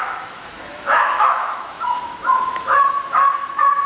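A dog barking repeatedly with short, pitched barks: two barks in the first half, then a quicker run of about two or three a second.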